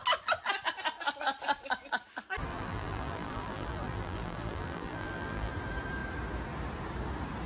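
A woman laughing hard in quick, even bursts, cut off about two and a half seconds in. Then a steady low rumble of urban background noise.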